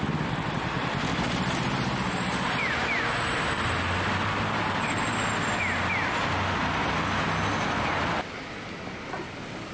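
Busy city street traffic, a steady loud rumble of cars and trucks with a few short high chirps over it. About eight seconds in it cuts off abruptly to a much quieter street ambience.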